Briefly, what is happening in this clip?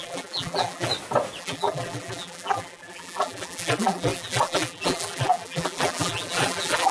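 Chickens clucking, with short high peeps scattered throughout, among a hen with young chicks.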